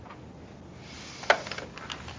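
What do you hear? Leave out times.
A few scattered knocks and clicks in a quiet room.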